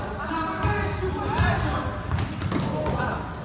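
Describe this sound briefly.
Indistinct voices of players and spectators echoing in a gym, over a basketball being dribbled on the court floor.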